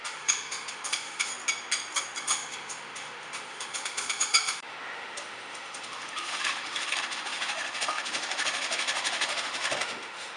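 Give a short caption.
A balloon whisk beating whipping cream by hand in a bowl chilled over ice water.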